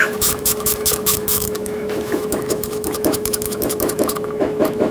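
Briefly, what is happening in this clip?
Hex key clicking and scraping on metal as the two Allen bolts holding the vacuum control valve on the back of a Mercedes diesel injection pump are undone.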